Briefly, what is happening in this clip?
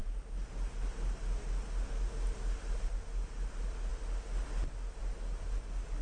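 Steady low rumble of wind buffeting the microphone on a ship's open deck, under a faint steady hum.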